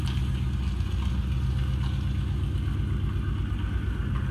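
A deep, steady rumble from a video soundtrack played over loudspeakers in a large hall. It is engine-like, with no clear beat or rise in pitch.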